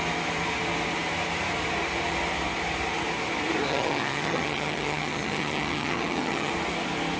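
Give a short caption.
Sawmill machinery running steadily: a loud, even mechanical hum with a high hiss.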